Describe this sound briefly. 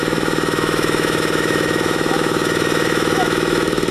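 Engines running steadily: a two-wheel walking tractor bogged in mud up to its gearbox and a combine harvester pushing it from behind.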